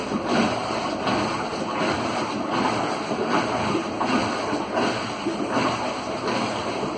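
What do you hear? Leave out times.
Brastemp BWS15 top-loading washing machine running, with a steady rush and churn of water in the tub, after its faulty pressure switch was replaced.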